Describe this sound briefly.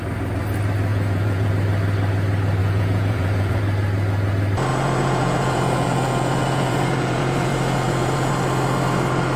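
Kubota L3560 tractor's diesel engine running steadily.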